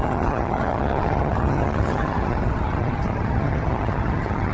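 Road traffic on a busy city street: a passing vehicle fades in the first second or so, leaving a steady low traffic rumble.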